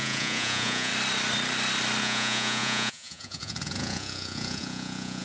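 Westinghouse 13,500-watt portable generator running steadily in the open, then, after a sudden cut a little over halfway in, running noticeably quieter and more muffled, shut inside its sound-deadened enclosure.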